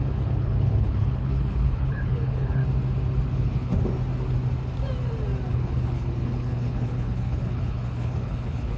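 Steady low engine rumble. A few faint chirps and short falling whistles sound over it.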